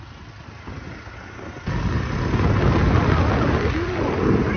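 A motor scooter riding along, with wind buffeting the microphone. Quieter at first, then suddenly much louder about two seconds in.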